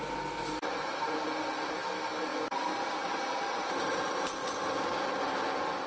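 Metal lathe running with a steady whine as a twist drill bores into a spinning round bar, then a cutting tool turns the bar down, throwing chips. The sound is made of short clips joined with sudden breaks, and it is somewhat louder in the last couple of seconds.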